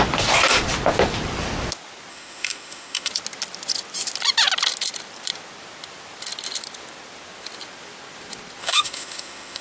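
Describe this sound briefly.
Hand tools being handled on a wooden stool: scattered clicks and knocks.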